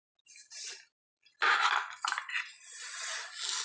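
Parts of a SIG MCX Spear LT carbine being handled: a sharp click about one and a half seconds in, a lighter knock just after, then soft scraping and rustling.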